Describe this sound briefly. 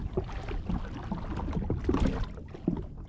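Water slapping and lapping against the hull of a drifting jet ski, with gusts of wind buffeting the microphone.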